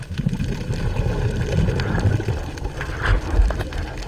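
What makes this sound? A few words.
scuba bubbles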